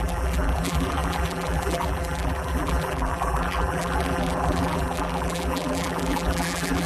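Steady rain falling on leafy foliage: a dense, even hiss with a low rumble underneath.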